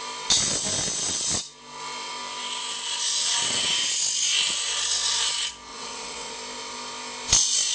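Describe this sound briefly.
Bench grinder running while a steel half-tube is pressed against the wheel to grind off its chrome plating. There are several spells of hissing grinding.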